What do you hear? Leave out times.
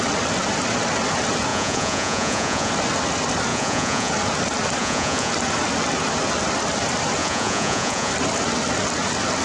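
Heavy rain falling steadily on forest leaves, a loud even hiss.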